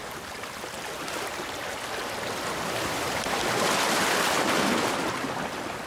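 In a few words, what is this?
ocean waves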